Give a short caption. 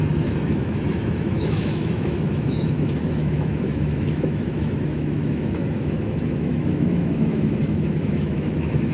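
A diesel-hauled passenger train passing slowly, held to a 20 km/h speed restriction.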